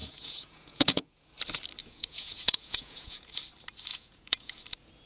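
Handling noise: irregular rustling with several sharp clicks and knocks as a plastic tub and a handheld camera are moved about close to the microphone. The loudest knocks come just under a second in, followed by a brief silent gap.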